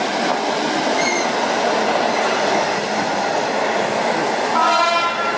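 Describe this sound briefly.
Class 66 diesel freight locomotive passing close by with a long train of loaded hopper wagons: engine running and a steady, loud rumble of wagon wheels clattering on the rails.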